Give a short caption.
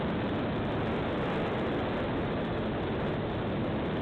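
Loud, steady rush of wind over an onboard camera's microphone on a FunCub radio-controlled model plane in flight, mixed with the hum of its electric motor and propeller.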